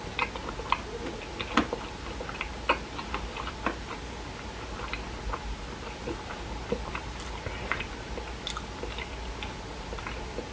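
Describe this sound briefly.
Chewing and biting into a macaron: scattered crisp clicks and crackles of the shell and mouth sounds over a steady hum. The sound is faint and thin because the intended microphone was not recording.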